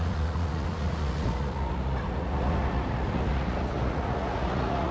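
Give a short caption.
Road traffic: vehicles passing with a steady low engine rumble.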